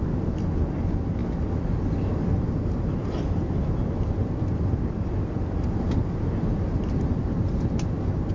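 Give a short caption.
Steady low cabin rumble of an Airbus A380 airliner descending on approach with its flaps extended: engine and airflow noise heard from a window seat. A few faint ticks sound through it.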